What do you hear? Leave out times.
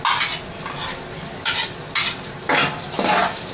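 Chopped garlic sizzling in hot oil in a metal wok while a plastic spatula stirs it, scraping and knocking against the pan in irregular sharp clicks.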